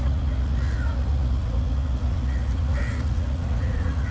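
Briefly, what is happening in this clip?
A steady low hum, with crows cawing a few times.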